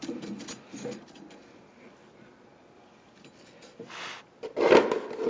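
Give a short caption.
Metal clicks, taps and clanks of a steel mower blade being handled and fitted on the spindle under a lawn tractor's mower deck.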